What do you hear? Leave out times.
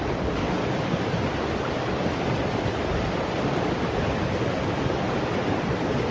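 A shallow, rocky stream flowing fast over and between stones, a steady, unbroken rush of water.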